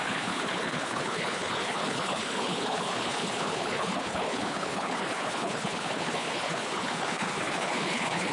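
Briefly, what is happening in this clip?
Stream water rushing and churning over rocks in a small cascade of whitewater.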